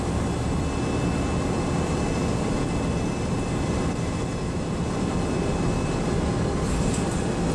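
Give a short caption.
DAF DB250 double-decker bus under way, heard from inside on the upper deck.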